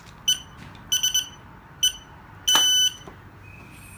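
Fingerprint access-control reader beeping as a finger is pressed on its sensor: one short beep, then three quick beeps, another short beep, and one longer beep near the end, all on the same high pitch.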